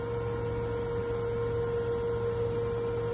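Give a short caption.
Cabin noise of a Westland Lynx Mk7 helicopter in flight: its twin turboshaft engines and rotor transmission give a constant hum with a steady whine over it.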